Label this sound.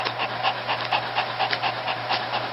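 dog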